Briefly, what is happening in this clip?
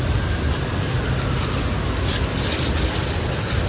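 Hand pruning shears snipping yardlong bean stems off the vine: a few short, sharp clicks spread through, over a steady low outdoor background with insects chirping.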